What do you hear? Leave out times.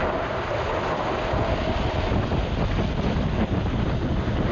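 Wind rushing over a front-mounted action-camera microphone, with the rumble of a drift trike's wheels on a wet road as it descends at speed.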